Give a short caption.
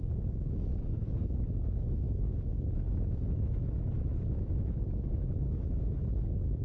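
Harley-Davidson Road Glide's V-twin engine running steadily at road speed, mixed with wind rushing over the microphone.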